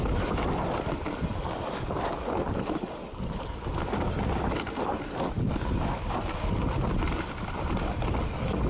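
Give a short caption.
Wind buffeting the microphone over a mountain bike's tyres rolling down a dirt forest trail, with frequent short knocks and rattles from the bike over roots and bumps.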